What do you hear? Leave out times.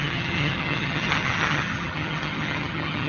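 Union Pacific freight train's intermodal container cars rolling past, a steady rumble of wheels on rail with a steady low hum underneath.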